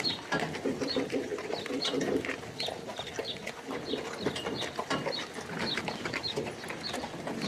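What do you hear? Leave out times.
Hooves of a two-horse carriage team clip-clopping at a walk on a dirt street, with scattered knocks from the carriage.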